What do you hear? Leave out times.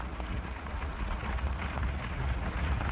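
Riding a bicycle through snow: a steady rumble of wind on the microphone under a continuous crackling hiss of tyres on a snowy road, with many small clicks throughout.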